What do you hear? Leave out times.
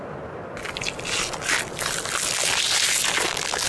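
A straight razor scraping through foam-covered beard stubble in dense, crackly strokes.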